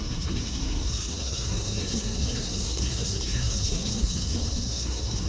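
Steady high-pitched chorus of summer insects, with a few short falling bird chirps about one and a half to three seconds in, over a low rumble.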